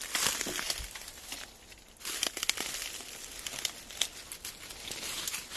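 Undergrowth rustling and crackling as a person pushes through a dense, prickly thicket on foot. The sound is an irregular run of small snaps and crackles.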